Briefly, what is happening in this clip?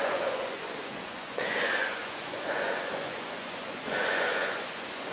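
A woman's faint, steady breathing.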